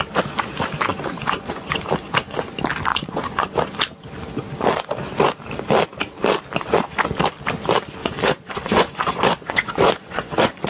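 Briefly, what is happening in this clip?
Close-miked eating sounds of a person chewing spicy stir-fried gopchang (intestines) with chewy Chinese glass noodles.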